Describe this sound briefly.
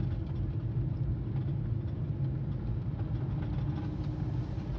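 Car engine and tyre road noise heard from inside the cabin while driving: a steady low rumble.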